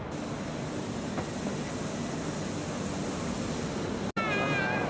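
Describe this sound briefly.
Steady city street traffic noise, an even hiss.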